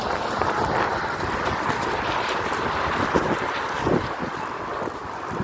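Steady rushing noise with frequent small clicks and rustles from a phone's microphone carried on a brisk walk.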